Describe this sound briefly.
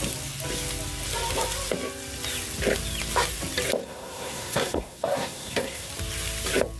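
Chopped green vegetables sizzling as they fry in a metal wok, while a spatula stirs and scrapes them against the pan in frequent short scrapes.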